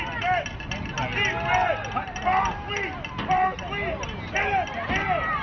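Many voices from a football crowd and sideline shouting and cheering at once, short excited yells overlapping one another.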